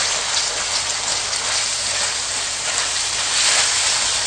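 Ground pork sizzling as it fries in a stainless steel pan, a steady hiss, with a slotted spatula stirring and scraping through the meat.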